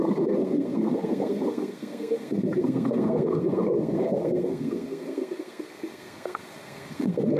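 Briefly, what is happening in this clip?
Pool water churning and bubbling, heard underwater, muffled and dull.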